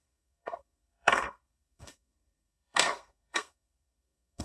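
Hard plastic action-camera mount pieces knocking and clacking on a table as they are picked up and set down: about six short knocks, two of them louder.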